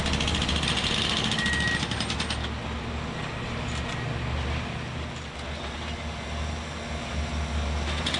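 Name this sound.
spike driver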